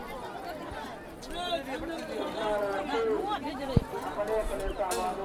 varanasi: by the ghats - Bath in the Ganga river (Varanasi)
Recording the bath ritual in the Ganga river at 6:30am in 2013